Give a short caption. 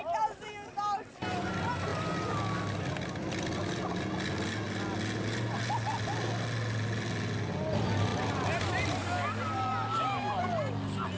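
Crowd voices and shouting.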